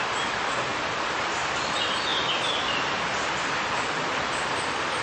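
Steady rush of a river, an even hiss, with a few brief bird chirps about two to two and a half seconds in.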